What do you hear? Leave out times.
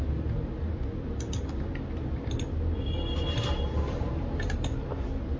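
Scattered computer keyboard key presses and mouse clicks over a low steady hum.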